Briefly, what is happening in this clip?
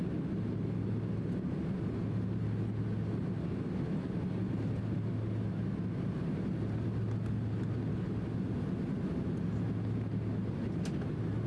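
Cabin noise of a Boeing 767-300 taxiing: a steady low rumble from its twin turbofan engines at taxi power.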